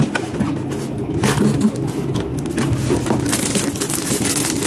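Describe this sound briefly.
A cardboard box and its packing being handled: irregular knocks, scrapes and slides of cardboard as the lid comes off.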